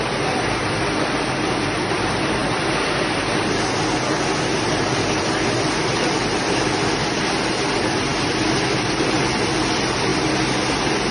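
Corn silage baler-wrapper running steadily while it winds stretch film around a silage bale: an even, continuous machine noise with no knocks or breaks.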